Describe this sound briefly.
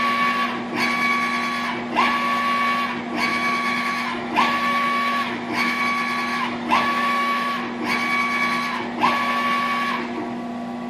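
Direct-to-garment (DTG) printer printing on a T-shirt: the print-head carriage shuttles back and forth.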